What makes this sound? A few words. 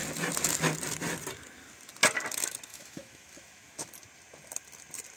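hand saw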